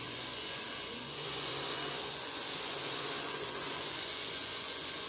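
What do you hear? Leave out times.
Handheld hair dryer blowing on a freshly cut head of hair.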